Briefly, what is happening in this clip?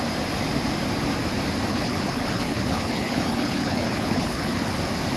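Water spilling over a low concrete dam and rushing down through whitewater rapids, a loud, steady, unbroken rush.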